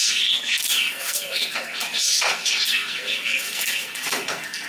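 Plastic bag crinkling and rustling in short crackles, loudest about two seconds in, as roasted chiles are dropped into it to sweat so their skins will peel.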